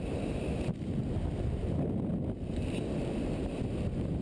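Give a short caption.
Loud wind buffeting the microphone during descent under an open parachute: a steady, low rumble with brief dips.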